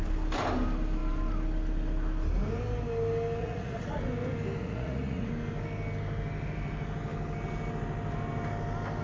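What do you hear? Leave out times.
CAT hydraulic excavator's diesel engine running steadily while it holds and swings a concrete bucket over foundation formwork.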